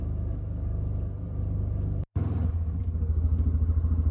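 Off-road utility vehicle engine running steadily close by, with a fast even pulsing beat. The sound drops out for an instant about halfway through and comes back a little louder.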